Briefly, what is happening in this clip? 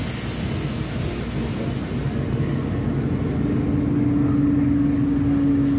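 A South Shore Line electric commuter train running along, heard from inside the car as a steady rumble of wheels and running gear.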